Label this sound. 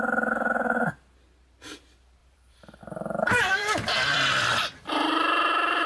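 dog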